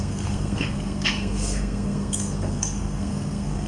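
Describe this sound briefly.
Fried chicken being pulled apart by hand and chewed: scattered small crackles and clicks.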